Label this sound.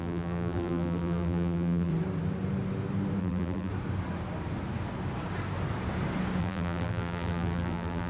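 traffic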